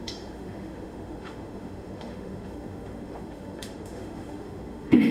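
Eating by hand: fingers working rice and fried egg on a plate and chewing, a few soft clicks over a steady room hum. A brief vocal sound near the end is the loudest thing.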